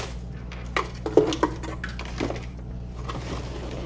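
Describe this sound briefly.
Unpacking noise: plastic-bagged packing foam and a cardboard box being handled and moved, with rustling and scraping and scattered knocks and clicks.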